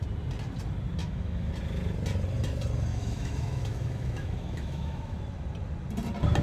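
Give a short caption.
Steady traffic rumble from the road.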